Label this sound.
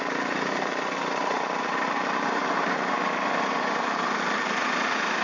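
auto-rickshaw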